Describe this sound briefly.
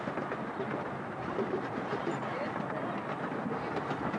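Hermann Park's miniature train running, heard from on board: a steady rumble of the ride with scattered clicks from the wheels on the track.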